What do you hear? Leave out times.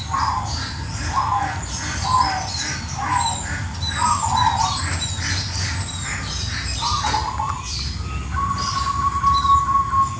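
A caged perkutut (zebra dove) cooing in phrases of quick, repeated notes.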